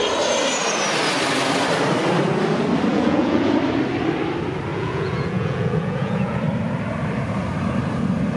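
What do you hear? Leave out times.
Jet noise from U.S. Air Force Thunderbirds F-16 Fighting Falcons flying past, loud and continuous.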